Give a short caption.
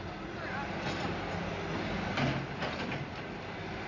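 Diesel engine of an Escorts backhoe loader running steadily during demolition.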